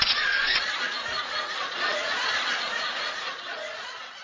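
Canned laughter: a crowd laughing together, fading out near the end.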